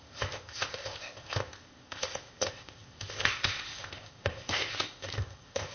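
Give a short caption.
A toucan's bill tapping, knocking and scraping against a cardboard box and its lid, in irregular clicks.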